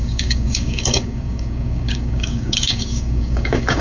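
Light, irregular clicks and taps of die-cast toy cars being handled, as a Hot Wheels Ford Bronco is lifted off a display stand, coming in two loose clusters. A low steady hum sits underneath.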